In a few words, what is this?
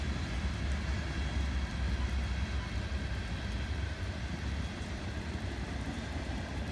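freight train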